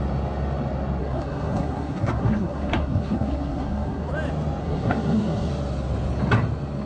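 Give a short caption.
Doosan wheeled excavator's diesel engine running steadily under hydraulic load while it digs and loads soil. Several sharp knocks are scattered through it, from the bucket and boom working.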